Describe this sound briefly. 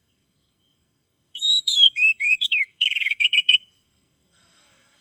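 Orange-headed thrush singing one quick phrase of whistled notes that slide up and down, ending in a fast trill.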